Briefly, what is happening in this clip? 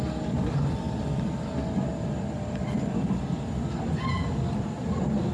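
Inside a Sydney Trains Waratah B-set electric train carriage under way: a steady low rumble of wheels on track. Over it the traction motors whine, their pitch rising slowly as the train gathers speed.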